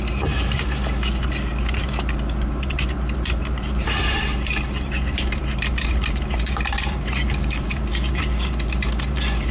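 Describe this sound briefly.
Small plastic clicks, taps and light rubbing as a plastic action figure and its plastic toy motorcycle are handled, with the figure's hands being worked onto the handlebars. A steady low hum runs underneath.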